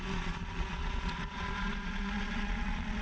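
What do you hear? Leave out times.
Two-stroke shifter kart engine heard from onboard the kart, running hard under racing load, its pitch holding fairly level with slow rises and falls and a few abrupt pitch changes.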